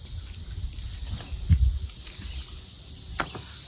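Handfuls of wet clay scooped out by hand and dropped onto a wooden board, with one soft thud about halfway through, over a steady high hum of insects. A single sharp click comes near the end.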